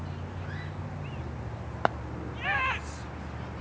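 Cricket bat striking the ball: one sharp crack about halfway through, followed about half a second later by a short high-pitched shout.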